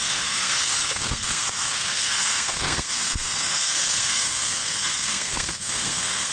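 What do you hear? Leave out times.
Fiber laser cutting machine cutting 1 mm stainless steel sheet.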